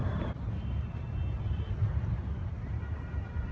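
Steady low rumble of road traffic. A short hiss stops sharply under half a second in, and faint thin high tones come in during the second half.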